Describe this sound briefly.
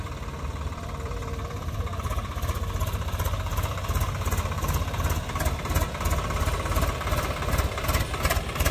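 Swaraj 744 XT tractor's three-cylinder diesel engine working under load as it tows a trailer heaped with soil through loose sand, with a steady exhaust beat.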